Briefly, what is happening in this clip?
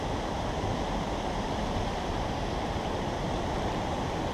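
Steady rush of shallow water running over stones below a waterfall, with the waterfall's fall in the background.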